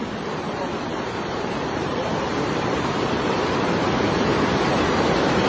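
Fast brown floodwater rushing in a torrent: a steady, dense rushing noise that grows gradually louder.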